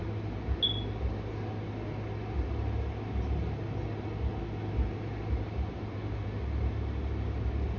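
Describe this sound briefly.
Steady low hum and rumble of background machine noise.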